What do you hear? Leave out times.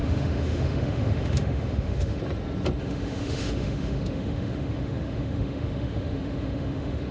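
Steady low rumble of passing vehicles at a railway level crossing.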